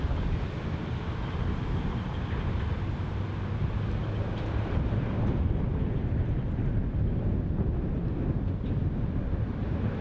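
Scania V8 truck engine pulling a heavy low-loader, a loud, steady, deep engine and exhaust sound as the rig drives off up a gravel road.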